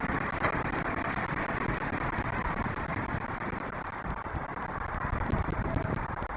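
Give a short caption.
Steady hum of distant city road traffic with scattered faint crackles.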